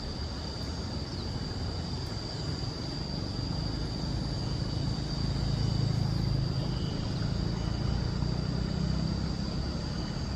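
A low engine rumble that swells about halfway through and then eases off, over a steady high-pitched drone of insects.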